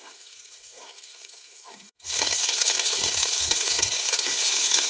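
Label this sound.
frying food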